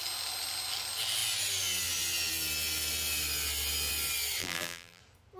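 Ryobi angle grinder running under load, grinding away the old rubber of a sway bar bush and making it smoke. Its whine drops slightly in pitch, then it stops abruptly near the end.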